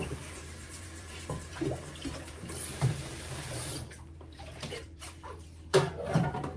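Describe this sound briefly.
Kitchen tap running into the sink while dishes are washed by hand, with glass dishes clinking and knocking.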